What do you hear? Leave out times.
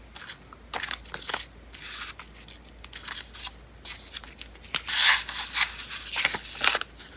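A stack of thin printed paper pieces rustling and crinkling as hands leaf through and shuffle them, with small flicks and taps of the paper edges. It comes in uneven swells, louder several times, with quieter gaps between.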